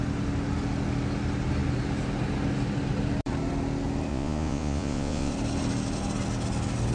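A car engine idling steadily, with a brief dropout in the sound about three seconds in.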